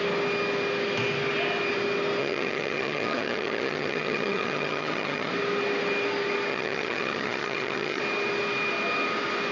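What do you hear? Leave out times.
Canister vacuum cleaner running steadily, a constant motor whine over the rush of suction air as the wand is worked along the floor and walls.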